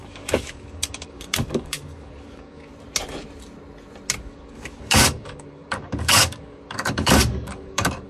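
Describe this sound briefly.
Irregular sharp clicks and knocks, some in short clusters, from work with a cordless drill-driver: screws and a plastic control box being handled and fastened.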